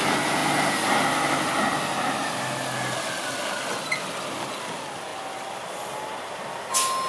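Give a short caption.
1997 Ford LTL9000 tri-axle dump truck's diesel engine running as the truck maneuvers.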